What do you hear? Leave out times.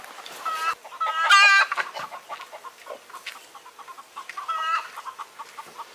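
Hand saw cutting a wooden beam with quick, steady back-and-forth strokes.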